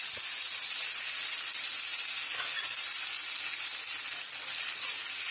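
Hot sesame oil with sautéed onion and tomato in an aluminium kadai sizzling steadily as tamarind water is poured in, with a metal ladle stirring the pan near the end.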